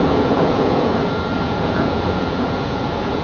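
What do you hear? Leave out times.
VL80 electric locomotive running with a freight train, heard from the cab: a steady rumble of the locomotive and its wheels on the rails.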